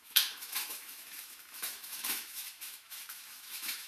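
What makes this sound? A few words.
plastic wrap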